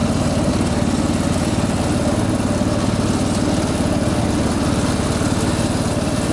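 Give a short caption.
1983 John Deere 214 garden tractor's single-cylinder Kohler engine running steadily and smoothly as the tractor is driven along.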